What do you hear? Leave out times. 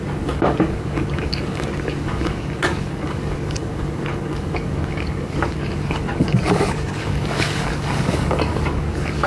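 A person chewing food with the mouth closed.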